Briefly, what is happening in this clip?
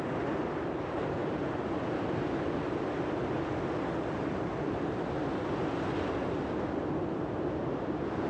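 Steady, even rushing of ocean surf breaking on a sandy beach.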